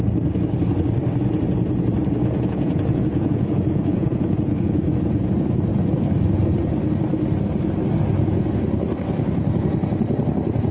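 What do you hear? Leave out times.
Helicopter flying low overhead, its main rotor beating rapidly and steadily.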